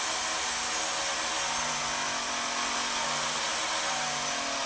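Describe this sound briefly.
Table saw running steadily while its blade cuts through a solid red oak stair tread.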